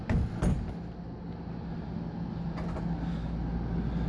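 RV bathroom door being shut: two sharp knocks about a third of a second apart, the door meeting the frame and latching, over a steady low hum.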